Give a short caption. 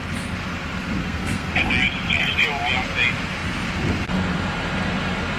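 Emergency vehicle sirens wailing and winding up and down.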